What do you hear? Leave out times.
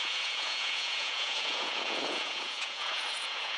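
The four turbofan engines of a Boeing C-17 Globemaster III running at takeoff power during its takeoff roll.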